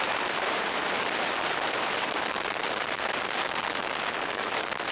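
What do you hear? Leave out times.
Steady rush of airflow over a paraglider pilot's camera microphone in flight, an even loud hiss that dips briefly in its upper range now and then.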